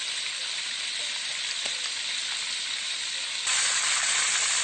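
Whole fish frying in hot oil in a wok, a steady sizzle. About three and a half seconds in it turns suddenly louder and brighter as a spatula works the fish in the oil.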